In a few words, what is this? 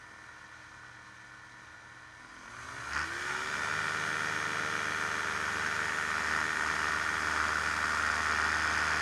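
aircraft engine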